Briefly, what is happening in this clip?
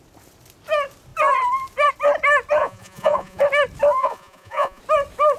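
Beagle hounds giving voice as they work a rabbit's scent trail.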